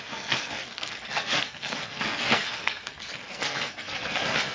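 Plastic packaging crinkling and rustling in irregular bursts as a plastic mailer bag is opened and clothes wrapped in clear plastic bags are pulled out and handled.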